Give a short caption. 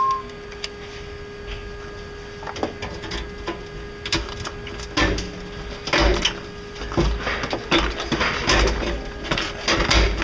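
Long-handled hand riveter setting a pop rivet in sheet metal.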